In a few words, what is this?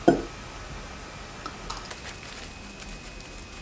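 fork and cake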